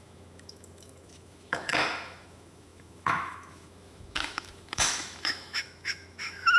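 Hard knocks and clinks of pour-over gear handled on a countertop: a ceramic and glass kettle, dripper and server set down with short ringing knocks, then a quicker run of clicks from a hand coffee grinder's metal parts. It ends with a brief bright metallic ring.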